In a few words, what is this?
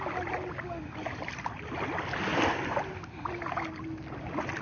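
water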